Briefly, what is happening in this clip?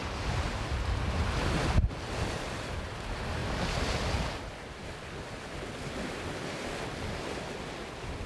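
Wind buffeting the microphone over the rush of waves along a sailing yacht's hull in choppy seas.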